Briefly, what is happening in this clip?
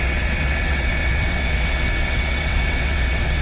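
Lockheed CF-104D Starfighter's J79 turbojet running on the ground at a steady setting: a loud, constant rushing jet noise with a high, unchanging whine over it.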